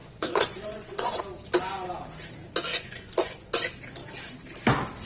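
Metal spatula scraping and clanking against a steel wok while stirring roasting bugs over a wood fire, in sharp, irregular strokes about one a second.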